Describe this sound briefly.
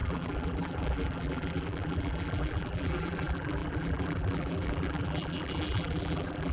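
Bajaj Pulsar RS200's single-cylinder engine running at high, steady revs during a top-speed run, its pitch holding nearly constant, under loud wind rush on the microphone.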